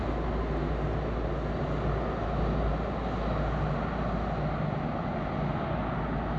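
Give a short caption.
Boeing 777 twin-engine airliner taxiing past.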